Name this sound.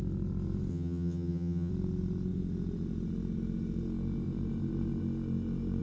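drone music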